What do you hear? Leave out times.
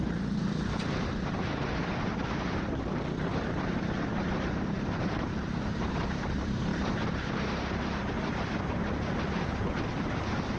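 Go-kart engine running at racing speed, heard on board the kart, with a steady rushing noise over it.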